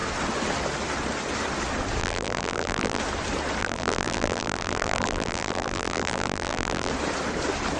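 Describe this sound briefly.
Steady rushing wash of lake water past a moving boat, mixed with wind on the microphone.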